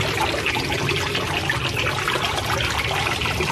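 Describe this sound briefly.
Water trickling and splashing steadily into a small garden fish pond.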